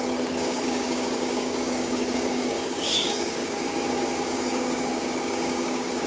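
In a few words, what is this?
machinery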